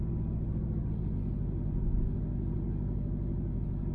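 Steady low drone heard inside the cabin of a 1999 Subaru Forester S/tb, with a few steady low tones over a rumble, reading about 70 dB on a phone decibel meter.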